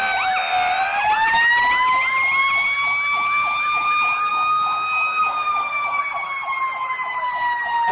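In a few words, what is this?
siren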